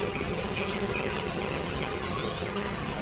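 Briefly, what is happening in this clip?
Outdoor ambience across a few cuts.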